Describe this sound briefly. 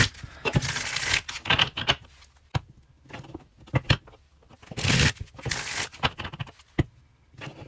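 A deck of tarot cards being riffle-shuffled by hand: several quick rippling riffles as the two halves are bent and released into each other, with taps and clicks between them as the deck is split and squared.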